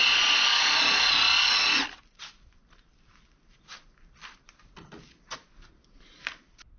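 Cordless impact driver spinning a foam polishing pad against a plastic headlight lens: a steady high motor whine that stops about two seconds in, followed by faint scattered clicks and taps.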